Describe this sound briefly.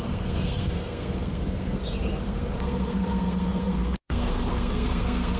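City bus engines: a Volvo B8RLE diesel bus running as it drives slowly past.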